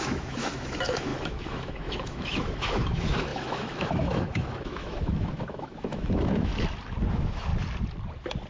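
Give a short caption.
Wind buffeting the microphone over water noise from a kayak on the water.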